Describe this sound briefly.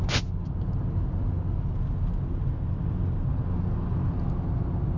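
Steady low road and engine rumble from inside a moving car.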